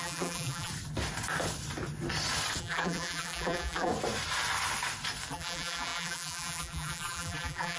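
Cornflakes being crushed by hand in a plastic tub, with a spoon scraping through flour in another tub: soft crackling and scattered small clicks and scrapes.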